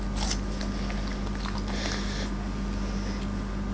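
A Siberian husky biting and chewing a pear: faint wet crunches and slurping licks, the loudest crunch about two seconds in, over a steady low hum.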